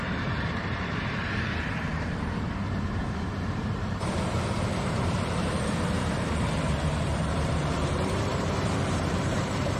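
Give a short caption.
Rice combine harvester running steadily as it cuts and threshes ripe paddy.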